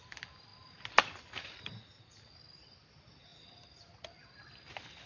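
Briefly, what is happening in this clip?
A steady high-pitched insect drone, with a few sharp clicks and crackles as bamboo stems and leaves are pushed aside by hand.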